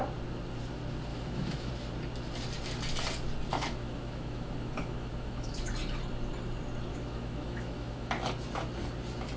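Short clicks, taps and drips at a dinner table as a sauce bottle is tipped and shaken over a plate and a fork is handled, the loudest a pair of taps about three seconds in, over a steady low hum.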